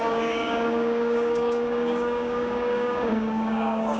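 IndyCar engines (2.2-litre twin-turbocharged V6s) running at high revs on the track, a loud, steady, high-pitched drone that shifts slightly in pitch about three seconds in.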